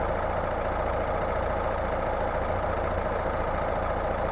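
Mazda car engine idling steadily, heard up close in the open engine bay.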